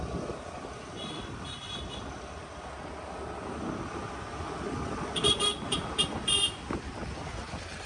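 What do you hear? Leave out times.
Vehicle horn beeping in street traffic over the steady running noise of a scooter ride.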